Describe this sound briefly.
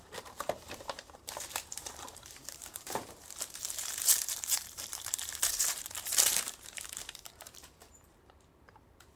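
Crinkling and tearing of a trading-card box's foil and plastic packaging being ripped open by hand, with sharp crackles.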